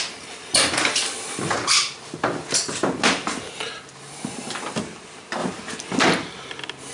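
A string of knocks and clunks from wooden cabin doors and cupboards being handled, the loudest about six seconds in.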